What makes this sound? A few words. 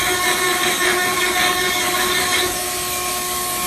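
CNC router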